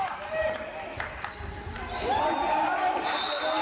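A handball bouncing on the sports-hall floor, a few sharp thuds in the first second and a half, over the voices and shouts of spectators.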